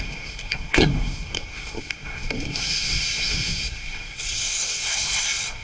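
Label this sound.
aerosol spray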